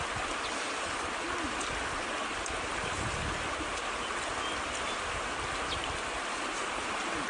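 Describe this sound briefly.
Shallow river running over stones: a steady rushing of water.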